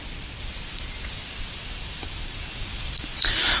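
A single sharp computer mouse click about a second in, with a few fainter clicks near the end, over quiet room tone.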